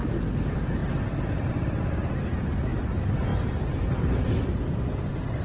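Steady wind rush on a rider's camera microphone while riding a Bajaj Pulsar 180 motorcycle, with the bike's single-cylinder engine and tyre noise running under it.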